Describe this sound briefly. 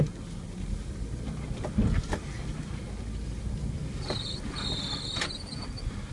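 Vehicle engine running low and steady, heard from inside the cabin while crawling over a rough dirt trail, with a few knocks and rattles from the bumps.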